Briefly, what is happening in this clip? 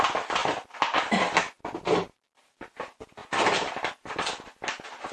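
Plastic pouch of Finish Quantum dishwasher tablets crinkling and rustling as it is handled and opened, in irregular bursts with short pauses.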